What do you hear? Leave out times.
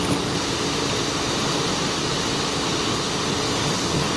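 Steady road and engine noise inside a car's cabin while driving on a highway.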